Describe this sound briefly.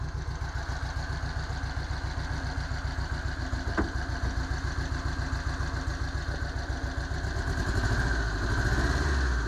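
1959 Volkswagen Type 2 split-window bus's air-cooled flat-four engine idling steadily.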